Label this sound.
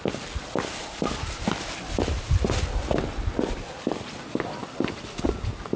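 footsteps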